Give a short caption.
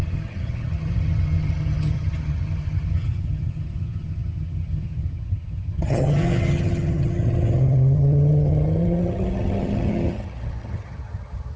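Ford BA Falcon XR6's naturally aspirated inline six idling at the exhaust, its revs settling after a blip.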